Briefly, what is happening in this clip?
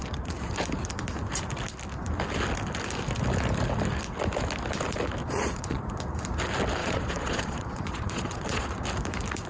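Wood campfire crackling with frequent small snaps.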